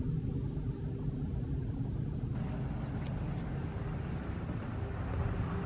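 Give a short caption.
Jet airliner passing overhead: a steady deep rumble with a faint hum, slowly fading as it flies away.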